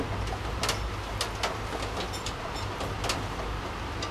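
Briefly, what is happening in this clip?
Steady rain.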